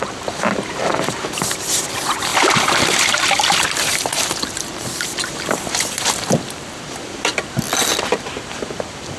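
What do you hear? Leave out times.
Water splashing and dripping as a hooked fish is drawn into a landing net and the net is lifted from the lake, with sharp clicks and knocks of the rod and net handling.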